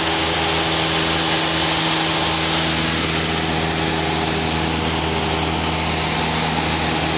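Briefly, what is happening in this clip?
Cessna 152's four-cylinder Lycoming engine and propeller droning steadily in cruise flight, heard from inside the cabin over a steady hiss of air rushing past the airframe.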